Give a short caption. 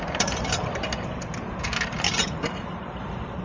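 Coins being fed into a self-serve car wash coin box, clinking and dropping in three quick clusters, over a steady low hum.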